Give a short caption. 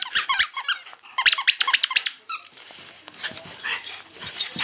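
Small dogs playing with a rubber squeak toy: repeated bursts of rapid squeaking, mixed with barking and growling.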